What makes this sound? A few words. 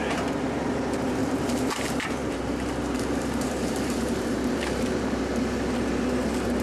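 excavator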